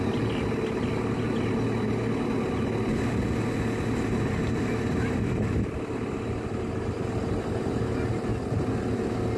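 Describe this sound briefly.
Diesel engine of a JCB telehandler running steadily under load while its hydraulic boom raises and extends a bucket full of bricks.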